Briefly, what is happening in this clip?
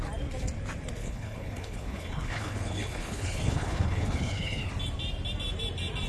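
Busy outdoor street ambience: voices of passers-by and motor traffic over a steady low rumble.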